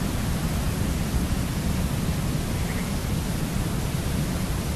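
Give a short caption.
Steady hiss of noise, like static, even across all pitches, with a faint low hum underneath.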